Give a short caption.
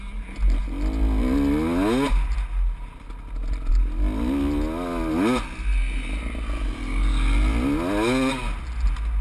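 Off-road motorcycle engine heard from the rider's helmet camera, revving up and easing off again and again as the throttle is worked, with about six climbs in pitch. Wind rumbles on the microphone underneath.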